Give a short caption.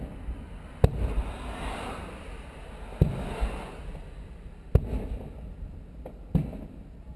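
Aerial fireworks shells bursting in the sky.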